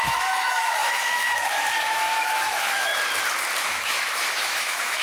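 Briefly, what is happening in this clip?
Audience applauding and cheering.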